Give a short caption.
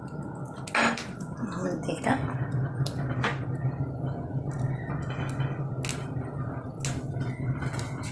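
Scattered sharp clicks and taps of a wok and kitchen utensils being handled while cooking oil heats in the pan, over a low steady hum.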